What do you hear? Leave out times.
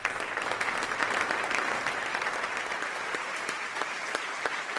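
Audience applauding.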